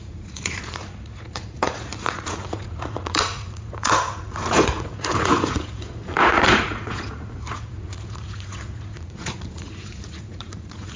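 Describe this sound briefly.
Glossy slime being stretched, folded and squeezed by hand, giving irregular wet clicks and crackles as trapped air bubbles pop.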